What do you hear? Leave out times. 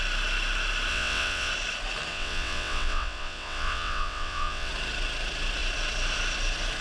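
Go-kart engine running continuously at racing speed, heard from on board the kart, with a few brief dips in loudness.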